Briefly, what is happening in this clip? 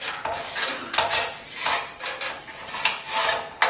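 A pencil scratching along the edge of a plaster ceiling panel onto a painted plaster ceiling, in many short, irregular strokes, as the panel's outline is traced.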